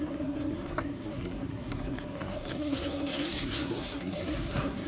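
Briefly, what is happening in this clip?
Steady machine hum with a few faint clicks and light knocks.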